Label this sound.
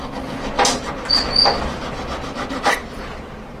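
knife on metal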